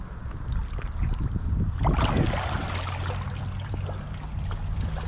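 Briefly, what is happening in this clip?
Water splashing and sloshing as a hand reaches into shallow water from a kayak.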